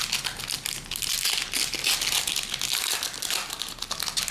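Foil hockey-card pack wrapper crinkling as it is torn open and crumpled by hand: a dense run of irregular crackles that dies down near the end.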